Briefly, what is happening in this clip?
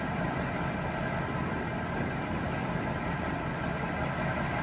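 A boat's engine running steadily under way: a constant drone with several steady tones.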